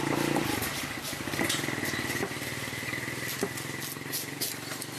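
A motor engine running close by, strongest in the first second and then steady, with a handful of sharp knocks from a knife chopping skipjack tuna on a wooden block.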